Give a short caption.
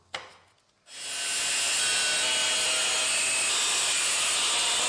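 A belt grinder grinding a pattern-welded steel blade in two long spells with a short break, a steady abrasive hiss.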